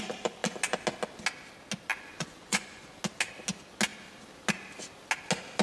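Flamenco hand claps (palmas), sharp and loud, in an irregular syncopated rhythm of about four a second.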